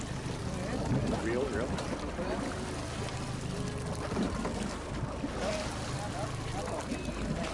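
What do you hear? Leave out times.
Indistinct voices over a steady low rumble from the boat, with wind on the microphone.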